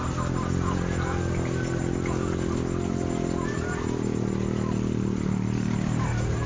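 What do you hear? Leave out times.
Repeated croaking calls of white-breasted waterhens, the ruak-ruak lure call used to draw the birds into the snare.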